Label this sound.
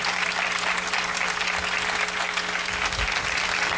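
applause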